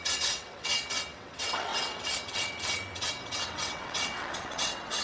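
FDY-6L line straightening machine running, with a steady motor hum under irregular metallic clattering as a metal rod spins through its straightening rollers and knocks about in the guide trough. The rod is running rough rather than smoothly, a sign that it is bent or slightly undersized for the roller setting.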